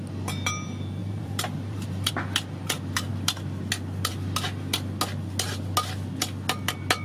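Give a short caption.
Metal spatula clinking and tapping against a metal wok and a small bowl: a run of sharp clicks, some ringing briefly, over a steady low hum.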